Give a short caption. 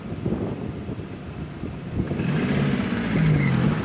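Cars and a van towing a trailer pulling away and driving over a level crossing.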